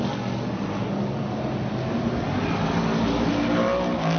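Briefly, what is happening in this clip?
Super truck race trucks' engines running at speed around an asphalt oval.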